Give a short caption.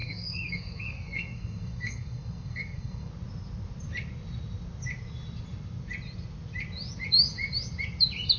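Black bulbul nestlings begging at the nest: many short, high chirps, some in quick rattling series.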